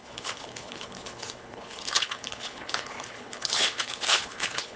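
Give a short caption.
Trading card booster pack wrapper being torn open and crinkled by hand: a run of short, irregular crackles.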